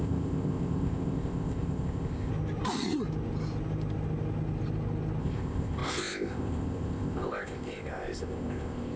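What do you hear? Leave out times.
Semi truck's diesel engine running under way, with steady engine drone and road noise.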